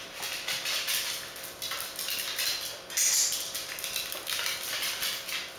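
A corgi's claws clicking and skittering on a tiled floor as it scampers about, a quick irregular patter of ticks with a louder clatter a little past two and a half seconds in.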